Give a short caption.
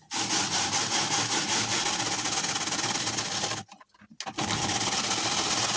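Hand-cranked Fusion rotary drum grater shredding carrot.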